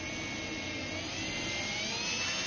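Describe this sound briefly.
Cordless drill whining as it bores out a rusted steel license plate screw.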